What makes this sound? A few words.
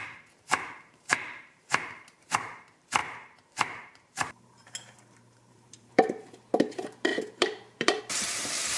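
chopping and frying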